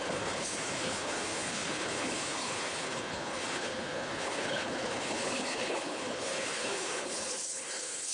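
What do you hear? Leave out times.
Double-stack container cars of a BNSF freight train passing at speed, steel wheels rumbling and clattering over the rails, with a steady tone running through the noise.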